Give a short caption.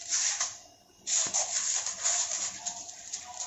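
A cat scratching and digging in granular cat litter in a plastic litter box, with rapid rasping scrapes.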